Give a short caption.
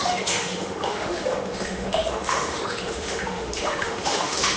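Water splashing and churning irregularly in a plastic trough, thrashed by a homemade neodymium-magnet piston engine driven by a copper coil, with a steady low hum underneath.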